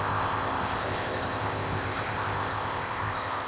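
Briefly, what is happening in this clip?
Freight train of tank cars rolling past, a steady rumble and rush of steel wheels on the rails.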